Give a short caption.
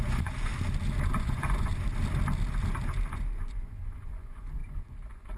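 Suzuki four-wheel drive's engine running under load as it drives along a soft sand track, with road and body noise.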